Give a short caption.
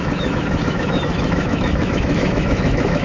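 Small fishing boat's engine running steadily, with wind on the microphone.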